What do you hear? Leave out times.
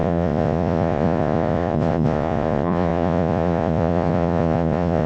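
A few light knocks and taps on the drawing desk while the eraser is handled.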